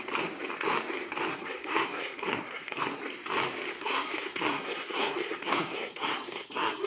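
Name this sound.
vegetable chopper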